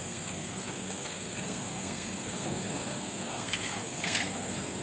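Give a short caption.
Water spraying from a garden hose nozzle onto a glass door and tile floor: a steady hiss, with a few light knocks.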